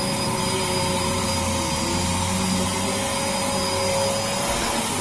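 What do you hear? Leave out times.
Upright vacuum cleaner running on carpet: a steady motor whine over a rushing airflow, its lower tones dipping a little in pitch now and then.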